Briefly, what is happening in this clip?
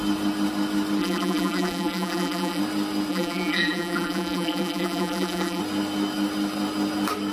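Electric stand mixer with twin beaters whipping egg whites and caster sugar for meringue in a glass bowl: a steady motor hum with a regular pulsing.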